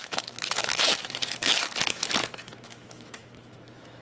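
Foil wrapper of a football trading-card pack crinkling and tearing as the pack is opened, a dense crackle of sharp clicks that stops about two and a half seconds in.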